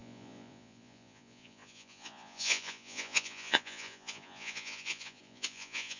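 Parchment paper crinkling faintly as it is folded and creased by hand, in a scatter of short crackles starting about two seconds in.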